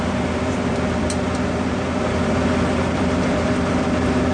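Steady mechanical hum of shop equipment running, with a faint click about a second in as a telescoping gauge is handled.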